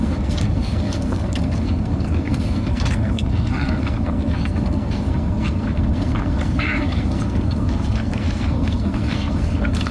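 Steady low hum of a car idling, heard from inside the cabin, with faint scattered clicks and chewing sounds.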